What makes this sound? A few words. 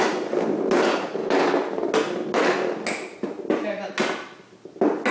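hockey stick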